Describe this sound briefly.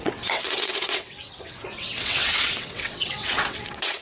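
Cement being mixed by hand in a concrete tray: a metal scoop and a small trowel scraping through the mix and knocking against the tray, in many short sharp clinks and some longer scrapes.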